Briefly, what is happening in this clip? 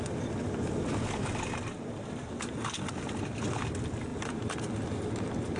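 Car driving on a gravel road, heard from inside the cabin: steady low road and engine noise, with scattered clicks and knocks from the tyres on the loose gravel.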